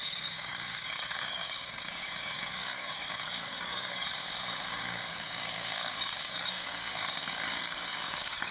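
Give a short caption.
Handheld angle grinder running steadily as its disc grinds paint off the border of a painted concrete driveway, baring the concrete so the thinset can bond.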